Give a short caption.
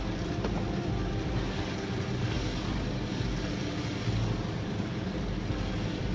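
Steady hiss and low rumble of sweet and sour sauce with vegetables cooking in a wok on a stove as a tapioca-starch slurry is poured in and stirred to thicken it.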